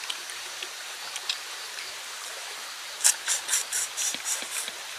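Steady rushing background noise, and about three seconds in, a quick run of seven or eight crisp crinkles and smacks over less than two seconds as fish is picked from a banana-leaf wrap and eaten by hand.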